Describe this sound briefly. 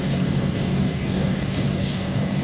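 Light sport aircraft's piston engine and propeller running at full takeoff power, heard from inside the cockpit as a loud, steady drone through the takeoff roll and climb-out.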